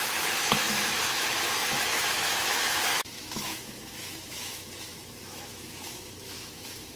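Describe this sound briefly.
Chicken strips frying in a nonstick pan and stirred with a wooden spoon, their juices sizzling off as they cook dry.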